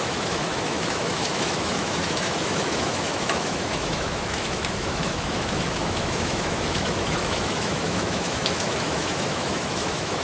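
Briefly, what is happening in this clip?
Steady rain: an even hiss of rainfall with scattered drop ticks.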